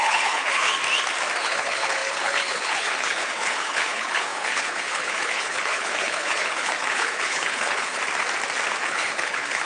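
Audience applauding steadily, with a few voices calling out in the crowd near the start.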